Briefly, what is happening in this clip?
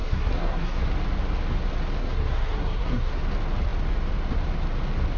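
Heavy rain falling on a car's roof and windshield, heard from inside the stopped car as a steady noise with a strong low rumble.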